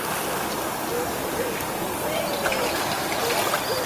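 Steady outdoor sea ambience: a continuous wash of gentle water and wind. A few faint, short pitched calls rise and fall now and then above it.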